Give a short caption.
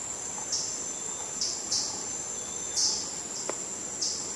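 Rainforest insects calling.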